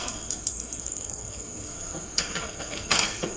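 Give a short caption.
Hands fitting a TV stand's neck to its plastic-wrapped base and setting its screws.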